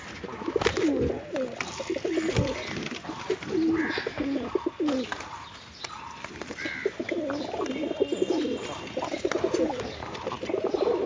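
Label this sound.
pigeon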